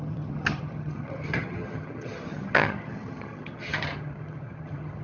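A handful of sharp knocks and clicks of objects being handled, the loudest near the middle, over a steady low hum.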